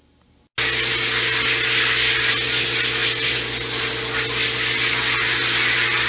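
Water spraying steadily from a shower sprayer over a dog in a grooming tub, a loud even hiss with a steady hum underneath. It starts suddenly about a second in, after near silence.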